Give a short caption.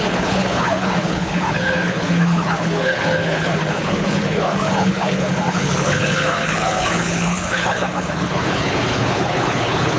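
Vintage cars' engines running at low speed as they roll past one after another, their pitch shifting as each car passes, over spectators' voices.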